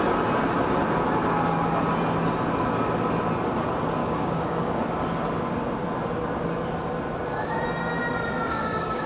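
R68 subway train's traction motors howling as it pulls away down the tunnel, over a steady rumble of wheels on rail in the underground station. A whining tone glides up and then down near the end.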